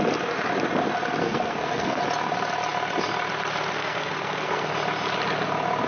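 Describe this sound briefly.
2006 Hummer H3's 3.5-litre inline five-cylinder engine idling steadily just after a cold start, heard from outside near the exhaust.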